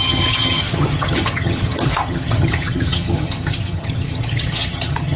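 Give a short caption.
Wet cloth being pressed and worked by hand in a basin of soapy water.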